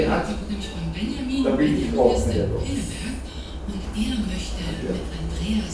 Rellinghausen, Essen, Deutschland - zum ratskeller
gaststätte zum ratskeller, sartoriusstr. 1, 45134 essen
Essen, Germany